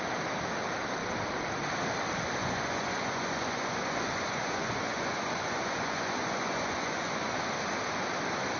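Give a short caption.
Fast mountain stream rushing over rocks, a steady, unbroken sound of running water.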